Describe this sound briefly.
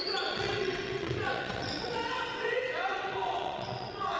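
Players' voices calling out across a reverberant gymnasium during a basketball game, with a basketball bouncing on the hardwood floor.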